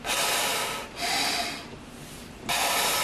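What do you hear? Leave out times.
A man breathing deeply and rhythmically under exertion while holding a wall slide.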